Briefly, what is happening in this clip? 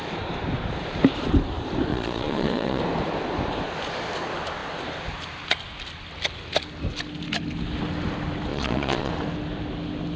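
Wind rumbling on the microphone and surf washing in as a spinning reel is cranked against a hooked fish.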